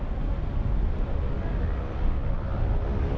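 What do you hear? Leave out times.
Boeing 737-700 airliner on final approach, its CFM56 jet engines giving a steady heavy rumble.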